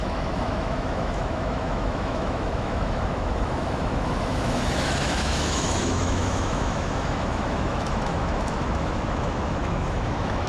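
City street traffic noise, with a vehicle passing close by about five seconds in, its sound swelling and then fading.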